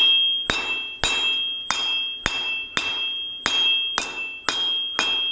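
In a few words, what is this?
anvil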